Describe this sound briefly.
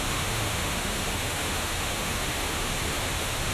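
Steady rush and splash of water from small rock waterfalls cascading into a pool.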